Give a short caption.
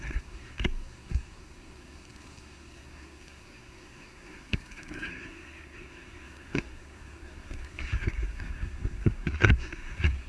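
A boat under way.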